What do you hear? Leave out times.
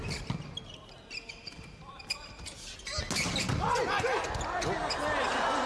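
Volleyball being struck in an indoor arena.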